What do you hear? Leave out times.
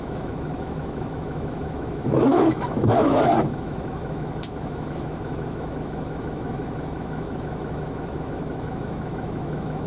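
Steady low hum of a car's engine and road noise heard inside the moving cabin.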